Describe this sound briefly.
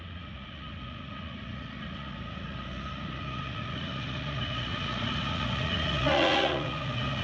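Approaching CSX diesel freight train sounding its horn: a long held blast that grows louder as the locomotives near.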